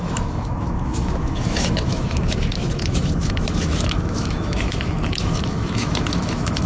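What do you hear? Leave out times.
Foil pet-food pouch crinkling and crackling as it is squeezed out into a steel dog bowl, many small clicks one after another, over a steady low rumble.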